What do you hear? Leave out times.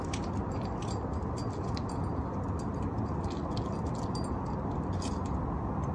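Steady low rumble of outdoor background noise, with faint scattered clicks and clinks of climbing gear and rope being handled.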